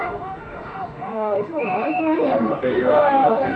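Crowd chatter: several people talking over one another, no single voice clear, getting louder about halfway through.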